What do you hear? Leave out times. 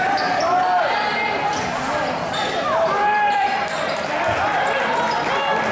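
Basketball bouncing on a hardwood gym floor under constant crowd chatter and shouting that echoes in the hall.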